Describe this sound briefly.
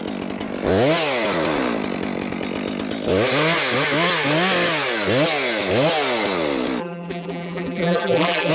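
Two-stroke chainsaw cutting up a felled tree.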